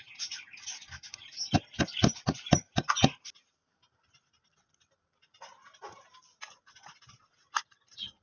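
Wooden pestle grinding whole spices in a clay mortar: a scraping grind, then a quick run of about eight sharp knocks. After a short silence, a spoon scrapes and stirs spices on a ceramic plate, louder near the end.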